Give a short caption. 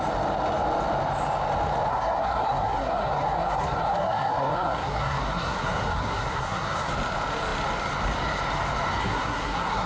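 Steady running noise of a moving vehicle heard from inside the cabin: a constant low rumble and hum with a faint steady high whine.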